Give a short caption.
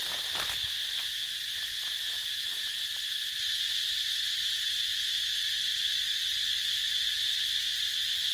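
Steady insect chorus, a continuous high-pitched buzzing trill.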